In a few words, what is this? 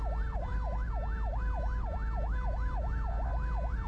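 siren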